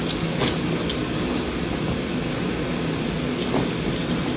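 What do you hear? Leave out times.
Bed being made up by hand.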